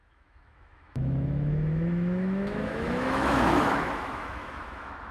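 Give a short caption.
A car engine starts up loud and revs, its note rising as it accelerates.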